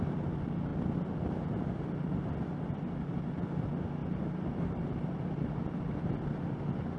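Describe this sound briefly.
A 2013 Triumph America's 865cc parallel-twin engine running steadily at highway cruising speed, its even drone mixed with wind rush on a helmet-mounted microphone.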